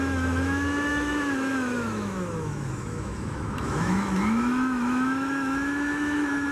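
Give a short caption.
Arno blender motor running with no jar on it, a steady high whine, its safety interlock switch held down with a screwdriver.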